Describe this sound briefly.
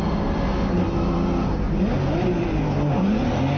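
Turbocharged BMW M3 drift car's engine heard from inside the cockpit, its revs rising and falling quickly over and over as the car is driven sideways through the corners.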